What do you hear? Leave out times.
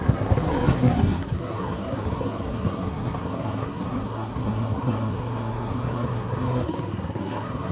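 Honda quad bike's engine running steadily as it is ridden over rough ground.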